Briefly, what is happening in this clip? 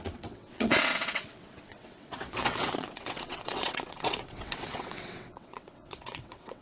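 A clear plastic bag crinkling in irregular bursts as multimeter test leads are handled inside it and drawn out.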